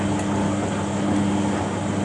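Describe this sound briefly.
Samsung WF80F5E0W4W front-loading washing machine turning its drum in the wash, with water and laundry inside.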